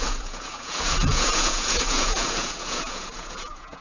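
Clear plastic bag rustling and crinkling as a full-size football helmet is slid out of it, dying away near the end.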